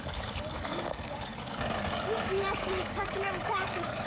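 A child's voice, faint and high, making short broken sounds in the second half, over quiet outdoor background noise. A single sharp click comes about a second in.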